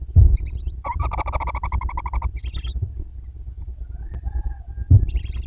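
Barn owls in the nest box: a rapid rattling, buzzy call lasting about a second and a half, starting about a second in, with short hissing bursts after it. Two dull thumps, one near the start and one about five seconds in, are the loudest sounds.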